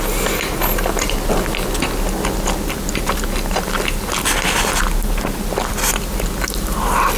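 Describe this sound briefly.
Close-miked chewing of soft marshmallow, with many small wet, sticky mouth clicks.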